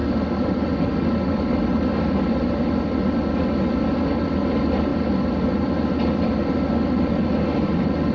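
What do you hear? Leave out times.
Steady drone of a vehicle under way.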